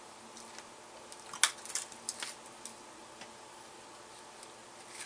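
A few faint, short crackles from a foil chip bag being dug into and chip crumbs being crunched, over quiet room tone; the sharpest crackle comes about one and a half seconds in, with a small cluster just after.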